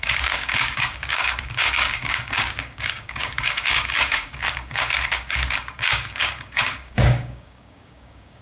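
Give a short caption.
Plastic 4x4 speedcube, an Angstrom Aosu GTS2 M, being turned fast in the hands.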